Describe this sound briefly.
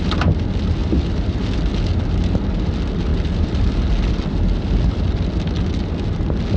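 Rain hitting a car's windshield and roof, over the steady low rumble of the car driving on a wet highway, heard from inside the cabin.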